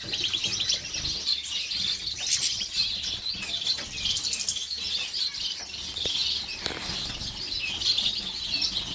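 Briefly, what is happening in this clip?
A cage of small finches, Gouldian finches among them, chirping and twittering in a dense, continuous chorus, with wings fluttering as birds fly between perches.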